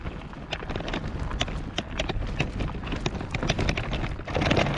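Irregular crunching and clicking of travel along a dirt path, typical of footsteps. About four and a half seconds in, a louder steady noise with a low hum comes in.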